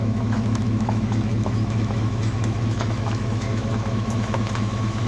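Tow vehicle's engine idling: a steady low hum with a fast flutter, and scattered light clicks over it.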